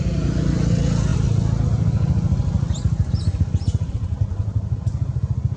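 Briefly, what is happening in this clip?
Motor traffic: a steady low engine rumble.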